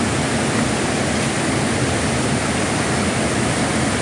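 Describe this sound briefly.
Steady rushing of water from a creek's rocky cascades, an even wash of noise with no distinct events.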